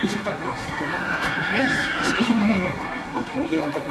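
A horse whinnying in one long call about a second in, over the chatter of many voices.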